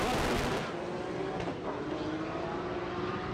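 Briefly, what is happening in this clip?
Front-wheel-drive drag car's engine revving up and holding high revs on the line.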